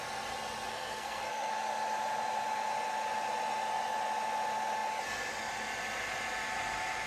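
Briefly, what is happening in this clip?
Remington Power Dry 2000 hair dryer switched on.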